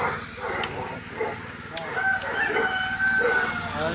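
A rooster crowing once, starting about two seconds in and ending in one long held note, over a low steady hum.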